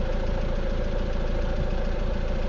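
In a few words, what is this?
diesel engine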